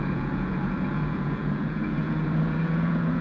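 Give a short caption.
Mini stock race car's engine heard from inside the cockpit, revving hard and easing off in a repeating cycle.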